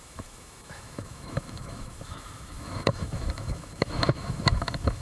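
Handling noise on a body-worn camera: a spinning reel being cranked, with a fleece sleeve rubbing close to the microphone and faint clicks. About three seconds in, a run of sharp knocks and thumps begins as the camera is jostled, and these are the loudest sounds.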